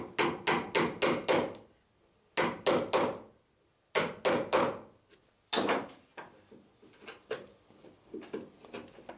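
Hammer driving a wood chisel into a wooden boat stem, cleaning up the plank rebate. The blows come in quick runs of three to six, about four a second, with short pauses between. After one louder blow about five seconds in, lighter, scattered taps follow.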